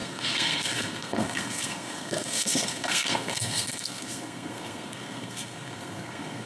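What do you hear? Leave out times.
Plastic cash envelopes and paper inserts of a ring budget binder being handled, rustling with a string of sharp clicks.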